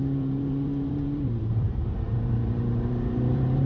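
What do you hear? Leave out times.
Volkswagen Polo GTI's 2.0 TSI turbocharged four-cylinder engine, heard from inside the cabin, pulling hard through the gears: the note climbs in each gear and drops at each upshift.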